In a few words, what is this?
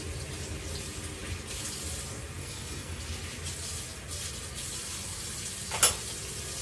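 kitchen sink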